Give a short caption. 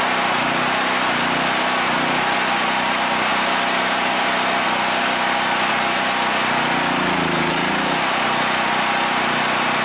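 Yamakoyo SH7000DXE generator's 13 hp single-cylinder YK1300 engine running at a steady level.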